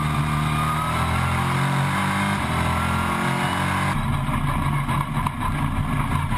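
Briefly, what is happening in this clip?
Stock car race car's engine running at low revs, its note wavering up and down.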